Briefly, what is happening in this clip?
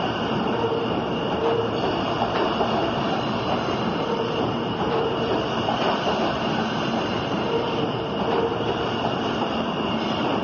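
R160 subway train running past close by through an underground station: a loud, steady rumble of wheels on rail with a steady high whine over it.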